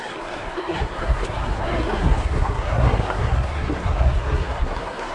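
Steady rush of the river current flowing around a wader, with irregular wind rumble on the microphone.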